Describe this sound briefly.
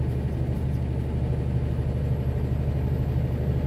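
Car driving at a steady cruising speed: a constant low drone of engine and tyre noise that holds level throughout.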